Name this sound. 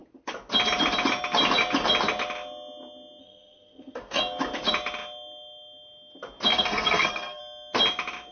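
ringing object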